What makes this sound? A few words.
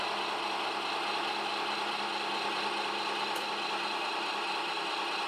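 RC truck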